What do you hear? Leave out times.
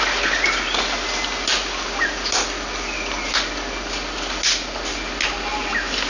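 A chimpanzee cracking a nut with a stone: several sharp knocks at irregular intervals.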